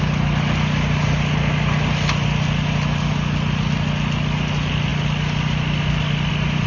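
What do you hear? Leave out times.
A DR Power tow-behind mower's engine and the Kubota's engine running steadily at constant speed with a strong, even hum, while the mower cuts through tall grass and reeds.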